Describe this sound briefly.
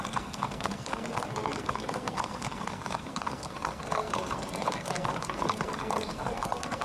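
Hooves of purebred Arabian racehorses clip-clopping at a walk on a paved path, a steady run of sharp strikes, with the murmur of crowd voices behind.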